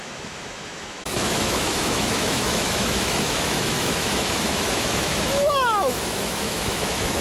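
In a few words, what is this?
waterfall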